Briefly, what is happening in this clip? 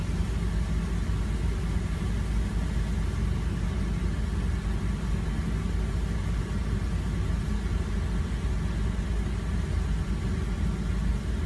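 Steady low rumble of a car driving along a road, with engine and road noise.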